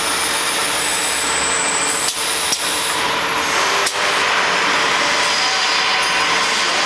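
Blister packing machine running: a steady mechanical hiss and clatter, with a few sharp metallic knocks in the middle.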